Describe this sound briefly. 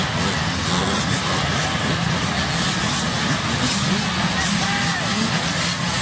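Small youth dirt bike engines running and revving up and down as the young riders pass.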